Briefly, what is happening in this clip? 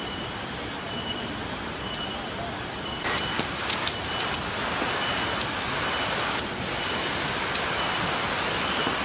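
Steady rush of a rocky stream under a steady high whine.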